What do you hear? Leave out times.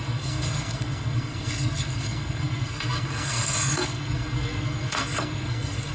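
Gloved hand handling raw marinated chicken wings on a ceramic plate: soft wet patting and plastic glove rustle over a steady low hum.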